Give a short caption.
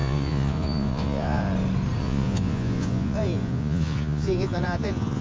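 Motorcycle engine running at a steady pace while riding, a continuous low rumble of rapid firing pulses.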